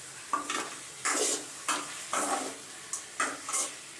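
Raw chicken pieces being ladled into hot onion-tomato masala in a steel kadai, with a steel ladle scraping and stirring. It comes as a run of short sizzles and scrapes, about two a second.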